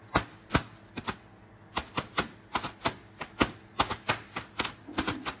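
Bubble wrap being popped by hand, bubble by bubble: a run of sharp, irregular pops, a few at first, then about four a second from about one and a half seconds in.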